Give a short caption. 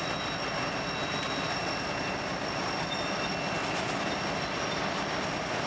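Freight cars of a Union Pacific manifest train rolling past on steel wheels: a steady loud rumble with faint high wheel squeal and light clicking over the rail joints.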